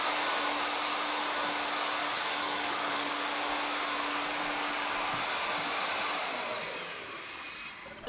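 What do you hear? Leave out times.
Electric motor-driven shop machine spinning up, running steadily with a high whine over a rushing noise.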